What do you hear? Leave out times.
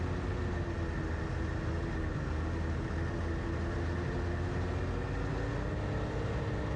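Snowmobile engine running under way.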